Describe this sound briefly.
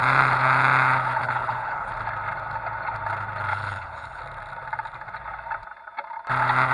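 Side-by-side UTV engine running steadily while driving over sand.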